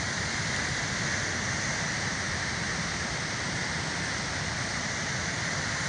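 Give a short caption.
Floodwater gushing through a dam spillway: a steady, unbroken rush of white water.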